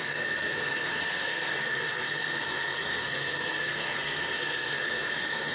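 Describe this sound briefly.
Hose-fed gas torch flame running steadily on a copper pipe joint, heating it for soldering.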